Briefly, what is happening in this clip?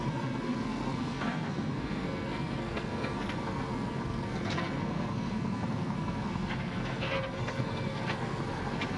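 JCB backhoe loader's diesel engine running steadily while it digs into a stone wall, with repeated short knocks and clatters of stone and steel throughout.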